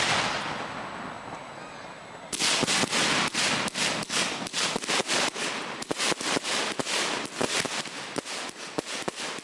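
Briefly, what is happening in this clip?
Fireworks going off.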